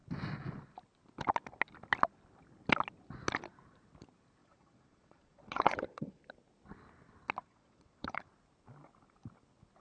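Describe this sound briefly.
Sea water splashing and sloshing against a camera's waterproof housing as it bobs in and out of the surface: irregular sharp splashes, often in quick clusters, separated by very quiet moments.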